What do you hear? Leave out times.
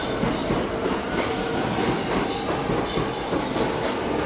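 Hankyu 8300-series electric train pulling out of a station.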